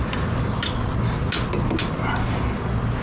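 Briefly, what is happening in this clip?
Motorcycle rear brake caliper and pads being handled and jiggled to seat over the rotor: scattered light metallic clicks.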